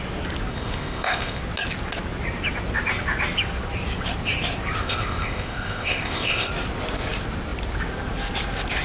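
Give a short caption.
Knife cutting raw pork on a wooden chopping board.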